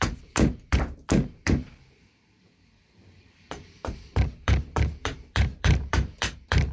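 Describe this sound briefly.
Carving axe chopping into a green maple spoon blank held on a stump chopping block.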